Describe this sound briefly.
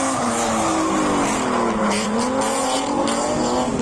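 Drift cars' engines revving up and down over and over as they slide, with tyre squeal.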